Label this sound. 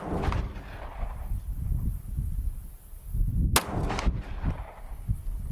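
pistol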